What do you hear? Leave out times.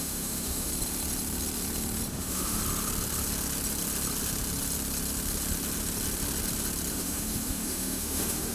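Briggs & Stratton single-cylinder four-stroke kart engine running near full throttle at racing speed, its pitch rising and falling as the revs climb and drop through the corners, with wind rushing past the open kart.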